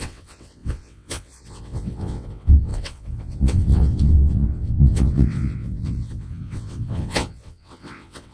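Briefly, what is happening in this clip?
Paper and cardboard product packaging being torn open and unfolded by hand.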